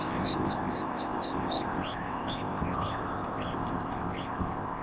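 Chorus of wetland birds calling: many short, high calls repeating several times a second, over a steady low rumble of background noise. It starts abruptly a moment in.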